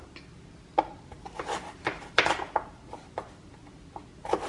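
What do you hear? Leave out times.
Large kitchen knife cutting through hard raw sweet potato and striking a wooden cutting board.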